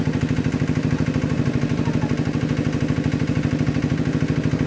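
Engine of a water pump running steadily with a fast, even pulse, draining the pond.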